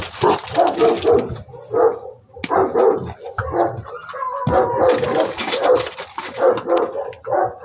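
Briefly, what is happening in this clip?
Small dogs whining and yipping in quick short calls, with a few barks mixed in.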